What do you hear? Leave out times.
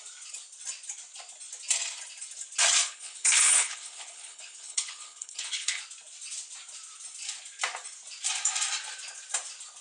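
Brass parts of a Gustav Becker floor clock's movement being handled and taken apart: irregular metallic clicks and clinks.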